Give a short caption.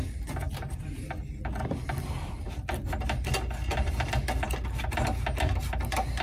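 Screwdriver driving the graphics card's retaining screws into the PC case's metal expansion-slot bracket: a run of small metal clicks and ticks.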